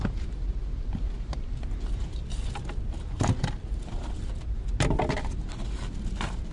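Scattered light rustling and scuffing as white woven plastic sacks are handled and feet shift on dry dirt and stones, with two louder crinkling rustles about three and a half and five seconds in.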